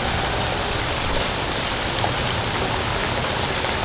Cra., Medellín, Antioquia, Colombia - Ambiente bloque 18 UdeM
Descripción: Bloque 18 de la Universidad de Medellín.
Sonido tónico: fuentes y pájaros cantando.
Señal sonora: personas riendo
Técnica: grabación con Zoom H6 y micrófono XY
Grupo: Luis Miguel Cartagena Blandón, María Alejandra Flórez Espinosa, María Alejandra Giraldo Pareja, Santiago Madera Villegas y Mariantonia Mejía Restrepo
Región Andina, Colombia, 24 September 2021